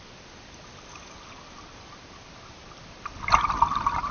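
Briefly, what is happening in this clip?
Scuba diver breathing out through a regulator underwater, heard through the camera housing.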